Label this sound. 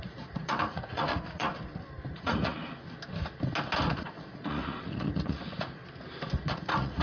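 hand tool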